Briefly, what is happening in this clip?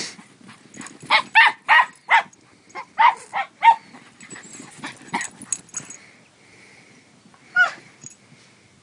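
Dog barking in quick runs of several barks, again and again for most of the time.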